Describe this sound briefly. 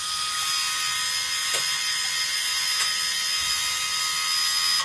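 Motorized curtain-track motor whining loud and steady as it pulls the drapes closed.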